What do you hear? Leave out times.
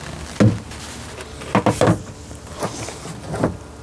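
PVC bog-filter lateral manifold knocking against the bottom and sides of a plastic container as it is set down and shifted into place.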